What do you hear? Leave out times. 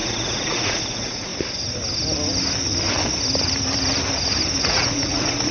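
Night insects chirping steadily in a high, finely pulsing drone, with faint footsteps brushing through tall grass.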